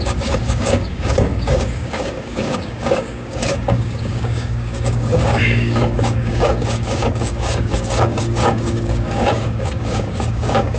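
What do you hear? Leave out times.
Irregular rubbing, scraping and clicking of hands and wires being worked inside an air conditioner condenser's electrical compartment while a nut on a wire connection is tightened.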